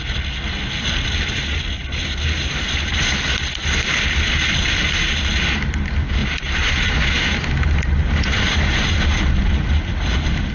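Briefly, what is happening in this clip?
Strong gusting wind buffeting a helmet-mounted microphone: a heavy low rumble with hissing gusts that swell and fade several times.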